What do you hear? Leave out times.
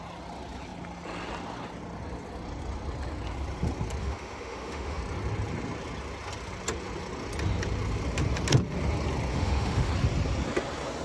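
Volvo truck cab door being opened by hand.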